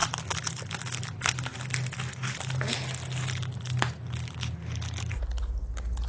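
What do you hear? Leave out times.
Wrapper of a Cadbury Dairy Milk Bubbly chocolate bar being crinkled and torn open by hand.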